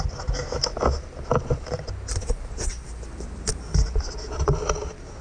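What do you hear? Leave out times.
Irregular scuffs, rustles and knocks from someone moving about on the bank and handling a wet sack just pulled from the canal, over a steady low rumble.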